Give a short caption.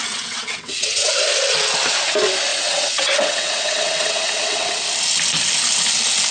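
Kitchen faucet running into a stainless steel sink while dishwasher filter parts are rinsed under the stream.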